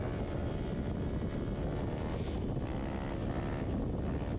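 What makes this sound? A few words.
motorcycle engine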